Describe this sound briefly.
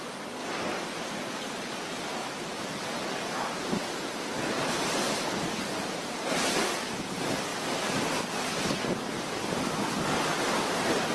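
Strong typhoon wind gusting hard and buffeting the microphone, a loud rushing noise that swells and eases in gusts.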